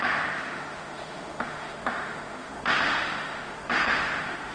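Chalk writing on a blackboard: a series of sharp taps as the chalk strikes the board, each trailed by a short scratchy hiss of the stroke.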